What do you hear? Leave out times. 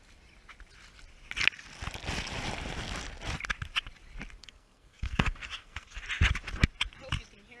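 Footsteps on soggy wet grass and mud, with the knocks and rubbing of a body-worn camera, coming in uneven clumps.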